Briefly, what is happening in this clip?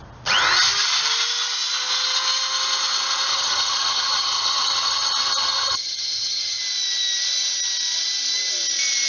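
A wooden block knocks down onto the workbench.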